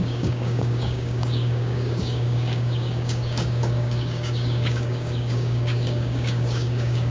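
Rapid short high chirps, each falling in pitch, repeating irregularly over a steady low hum, with a few faint clicks.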